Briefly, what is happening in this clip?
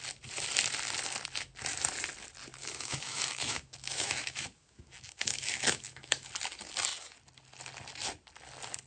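Foam beads crunching and crackling as hands squeeze and fold them into clear slime, in a string of short crinkly bursts.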